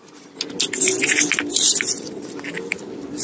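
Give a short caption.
Hands packing and pressing sand into a wooden box.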